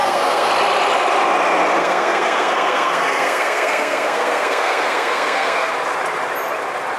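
Bristol VR double-decker bus driving past close by and pulling away, its engine running loud and steady, then fading as it moves off.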